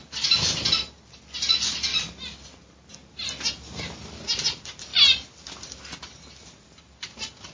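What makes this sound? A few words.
conure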